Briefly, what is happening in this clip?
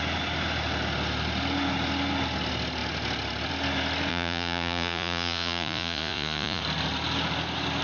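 Sonalika DI-50 RX tractor's diesel engine running steadily under load while driving a rotary tiller that churns through wet, flooded mud.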